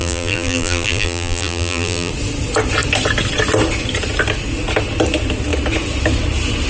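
Thick blended milkshake poured from a blender jar into a glass: faint pouring with scattered wet plops and splats, the loudest a little under three and a half seconds in.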